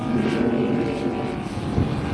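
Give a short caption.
Saito 60cc three-cylinder four-stroke radial petrol engine of a 1/5-scale RC Westland Lysander, opened up for the takeoff.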